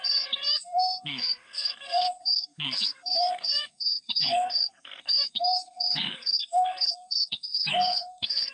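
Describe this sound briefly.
Recorded calls of greater painted-snipe and a rail playing together as a bird-lure track.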